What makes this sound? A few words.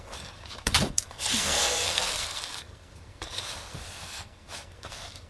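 bubble wrap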